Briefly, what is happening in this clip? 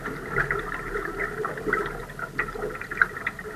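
Water lapping and gurgling against the hull of a Laser sailing dinghy moving slowly in light air, a steady patter of small splashes.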